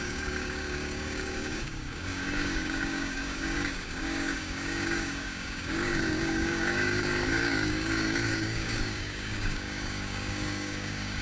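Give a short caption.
Dirt bike engine running as the bike rides a gravel road, its pitch rising and falling with the throttle.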